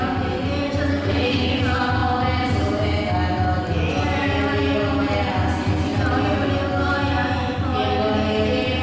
Walking in the temple
Zoom H4n + Rode NT4